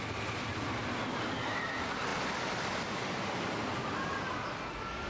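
Joris en de Draak wooden roller coaster train rumbling along its wooden track: a loud, steady rumble and roar.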